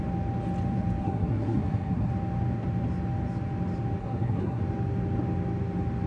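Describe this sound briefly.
ICE 3 high-speed train running at speed, heard from inside the passenger car.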